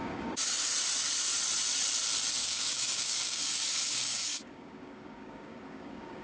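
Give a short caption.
Handheld fiber laser welder firing on a metal sheet at 550 W peak power with the beam wobbling in a 3.2 mm line.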